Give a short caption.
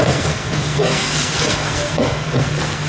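Chess pieces knocked down onto a wooden board and chess clock buttons slapped in a fast blitz game.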